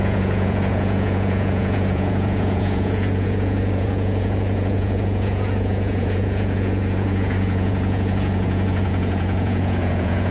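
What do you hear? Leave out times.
Tractor-driven groundnut thresher running steadily while groundnut plants are fed in.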